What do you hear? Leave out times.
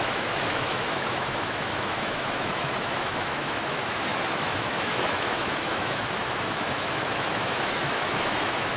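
Waterfall rushing, a steady unbroken hiss of falling water.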